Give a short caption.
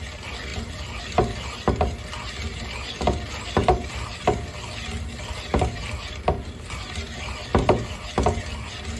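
A whisk stirring milk in a pot: liquid swishing with frequent, irregular taps of the whisk against the pot.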